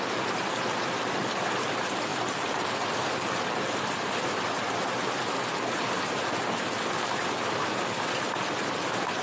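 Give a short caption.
Steady rain: an even hiss with the odd louder single drop.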